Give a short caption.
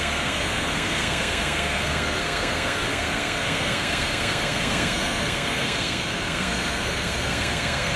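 Steady distant jet engine noise of a taxiing Boeing 737-400 with airport ambience.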